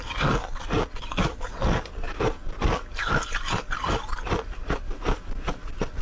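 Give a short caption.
Large frost-coated ice chunks bitten and chewed close to a clip-on microphone: a dense, irregular run of loud, sharp crunches and cracks.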